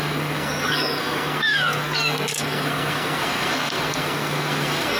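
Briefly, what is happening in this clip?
Birds calling in quick short falling notes.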